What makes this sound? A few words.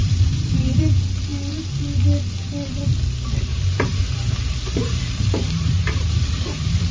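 sautéing food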